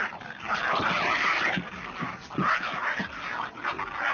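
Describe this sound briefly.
Dogs fighting, loud and continuous, in a rough run of close noisy bursts.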